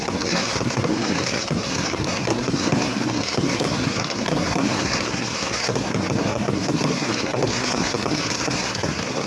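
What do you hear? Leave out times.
Fireworks going off in quick succession.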